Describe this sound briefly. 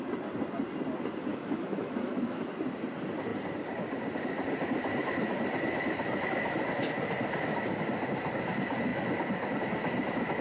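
Narrow-gauge steam train running: Rhaetian Railway G 4/5 steam locomotive working ahead and the carriages rolling over the rails, heard from an open carriage window.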